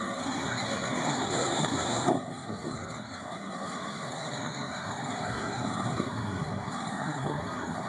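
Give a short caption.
Small engine of a motorized Schwinn Stingray OCC chopper bicycle running as it is ridden around, growing louder and fainter as the bike moves nearer and farther.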